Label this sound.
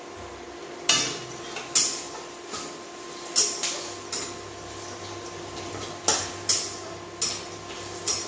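spatula and pan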